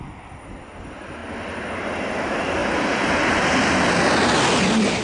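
DB class 146 electric locomotive and its double-deck coaches passing close at speed, a steady rush of train noise growing louder as it comes near and goes by, loudest about five seconds in.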